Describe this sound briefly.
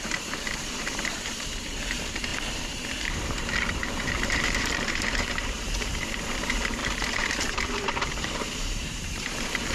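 Mountain bike descending a rough trail at speed: wind rumbling on the microphone, with tyres clattering over rocks and roots and the bike rattling in many sharp clicks.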